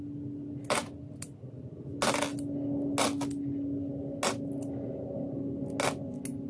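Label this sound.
coins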